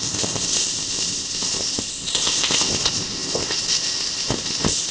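Sliced garlic and onion sautéing in hot oil in a wok, a steady sizzling hiss with scattered crackles and a few sharp clicks.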